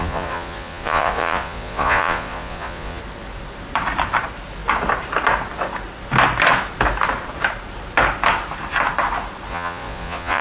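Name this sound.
game pieces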